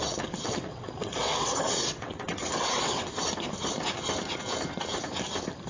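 A spatula scraping and stirring through sugarcane jaggery syrup boiling in a metal karai. The syrup is thickening but still needs more boiling.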